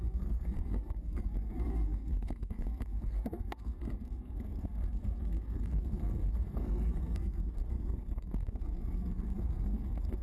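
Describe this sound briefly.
Mountain bike ridden fast over a dirt forest trail: a loud, steady low rumble of wind on the camera microphone, with frequent small knocks and rattles from the bike jolting over the ground.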